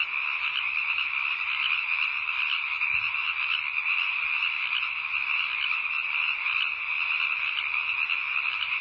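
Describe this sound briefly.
Dense chorus of frogs croaking steadily, with no pauses.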